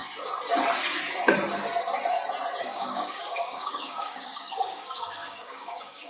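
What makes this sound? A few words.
water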